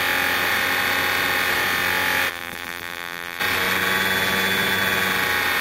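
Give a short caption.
Electric motor and propeller of a HobbyZone Champ RC micro plane running steadily in flight, loud and whining, through the onboard keychain camera's microphone, with rushing air.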